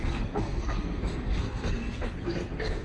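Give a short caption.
Steel footbridge deck clanking and rattling under people's footsteps.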